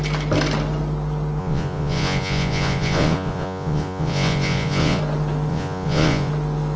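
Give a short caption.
Jack industrial sewing machine stitching slowly in short runs of a few stitches, with brief pauses between runs as the fabric is turned around a small curved shape. A steady low hum runs underneath.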